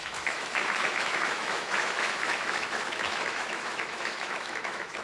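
Audience applauding at the end of a talk: clapping begins just after the start, swells within about a second, then holds and slowly tapers off.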